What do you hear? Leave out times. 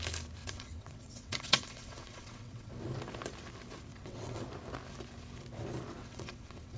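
Blocks of dyed gym chalk crushed and crumbled in bare hands: a continuous dry crunching and crumbling, broken by several sharp snaps as pieces crack apart.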